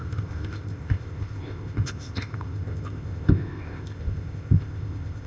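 Scattered faint clicks and soft wet mouth sounds of eating: wooden chopsticks tapping as a siomai dumpling is picked up, and chewing, over a steady low hum.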